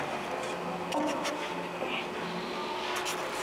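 Workshop sounds: a faint steady hum with a sharp knock about half a second in and a few lighter clicks.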